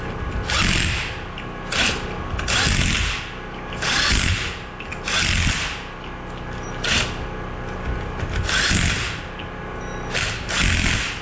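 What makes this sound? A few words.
impact tool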